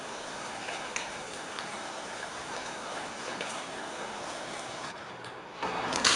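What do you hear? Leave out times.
Bottle gourd fritters deep-frying in oil: a steady sizzle with scattered small pops.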